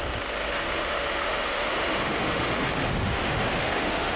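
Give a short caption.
Strong wind rushing over the microphone with choppy sea behind it, an even noise.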